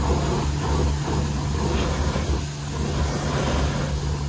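A vehicle engine running steadily: a low, even hum.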